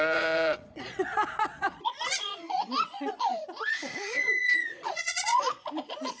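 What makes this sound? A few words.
goat, laughter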